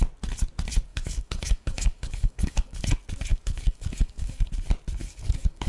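A deck of tarot cards being shuffled by hand: an irregular run of quick card slaps and flutters, about four a second.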